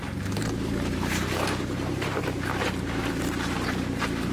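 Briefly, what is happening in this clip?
Jeep Wrangler engine running at low, steady crawling speed as the Jeep climbs over boulders. Sharp cracks and knocks from rock under the tyres come through.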